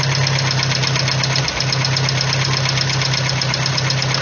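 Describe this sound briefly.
VW Gol G4's four-cylinder EA111 engine idling with a misfire, caused by spark leaking at the third cylinder's ignition coil terminal through a plug wire with no resistance.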